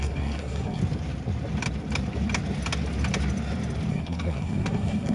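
Car engine and cabin rumble while driving slowly over a rutted dirt track, with scattered knocks and rattles as the car jolts over the bumps.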